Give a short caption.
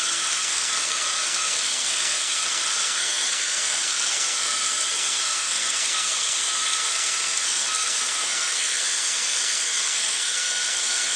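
Festool RS 2 E half-sheet orbital sander running steadily on a wooden drawer, its motor whine drifting slightly up and down in pitch.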